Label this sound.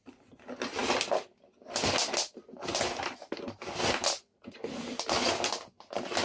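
vacuum cable reel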